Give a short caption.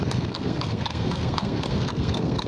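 Horse's shod hooves clip-clopping on asphalt at a fast trot, a rapid, even run of strikes, over a steady low rumble.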